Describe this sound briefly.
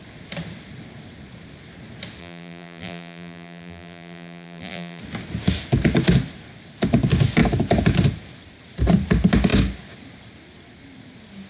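Typing on a computer keyboard: scattered single keystrokes.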